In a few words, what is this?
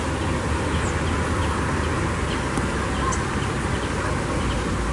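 toucan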